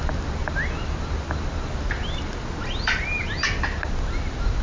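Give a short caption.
A flock of chachalacas calling.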